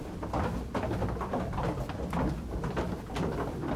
Wieliczka, Poland - Salt Mine Vertigo